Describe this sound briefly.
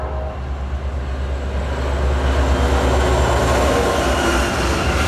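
Diesel locomotive horn on a freight train.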